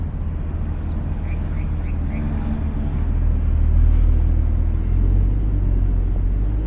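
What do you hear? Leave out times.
Road traffic on a city street: a steady rumble of passing cars.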